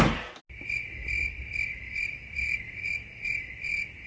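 A brief burst of noise, then cricket chirping: one high chirp repeated evenly about twice a second, quiet and steady, starting just under a second in.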